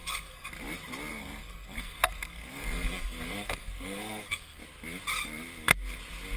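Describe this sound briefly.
Dirt bike engine revving up and falling back over and over as it is ridden along a twisty trail, with a few sharp knocks.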